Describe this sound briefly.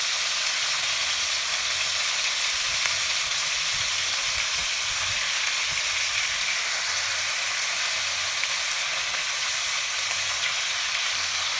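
Raw chicken drumsticks frying in hot oil in a wok.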